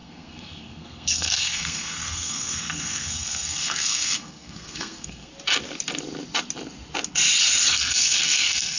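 Aerosol cleaner hissing as it is sprayed through the jets of a Ryobi lawnmower's carburettor: one long burst about a second in, a few short spurts, then another long burst near the end. The spray is flushing black debris out of a partly blocked jet.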